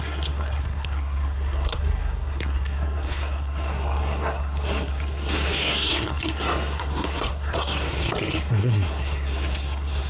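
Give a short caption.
Eating sounds: chewing and slurping seafood ramen, with chopsticks and tongs clicking against metal plates and the pan, and a few short hums of enjoyment from the eaters. A steady low hum runs underneath.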